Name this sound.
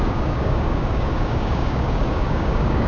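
wind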